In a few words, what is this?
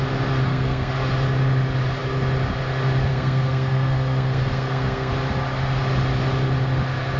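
boat engine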